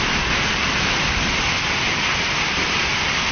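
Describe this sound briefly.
Heavy hail falling: a loud, steady, dense hiss of hailstones striking paving, grass and walls.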